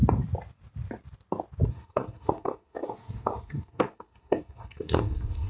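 Footsteps crunching in fresh snow, a quick, uneven run of short crunches, with a low rumble at the start and again near the end.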